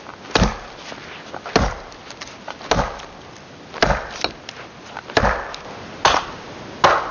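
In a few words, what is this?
axe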